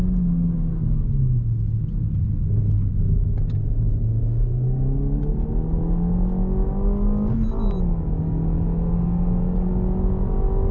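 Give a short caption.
Renault Megane RS Trophy's 1.8-litre turbocharged four-cylinder engine heard from inside the cabin under hard driving.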